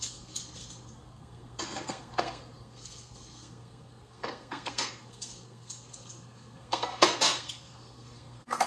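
Kitchen clatter of dishes and utensils being handled on a counter: several short clusters of clinks and knocks, over a steady low hum. A louder burst of knocks comes near the end.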